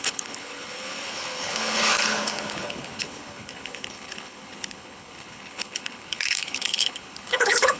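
Small plastic clicks as a screwdriver backs screws out of a toy solar helicopter's plastic base, then sharp clicks and squeaky creaking near the end as the plastic gearbox housing is pulled free. A rushing noise swells and fades about one and a half to two and a half seconds in.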